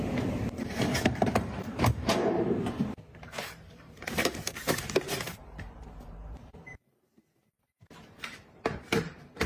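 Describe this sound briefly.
Refrigerator compartments being handled: plastic drawers and bins sliding, clicking and knocking, and packets and bottles being set in place.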